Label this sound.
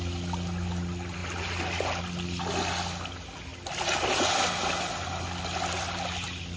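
water splashing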